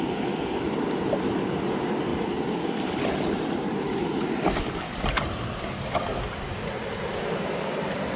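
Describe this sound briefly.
Steady rush of water pouring out of a concrete dam spillway, with some wind on the microphone.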